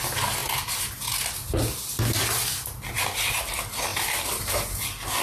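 Scissors cutting through sheets of tempera-painted paper: a run of short crisp snips and paper rustling, with two louder knocks about two seconds in.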